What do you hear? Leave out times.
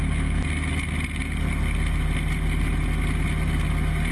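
Chinook Plus 2 ultralight's engine and propeller running loudly at a steady speed.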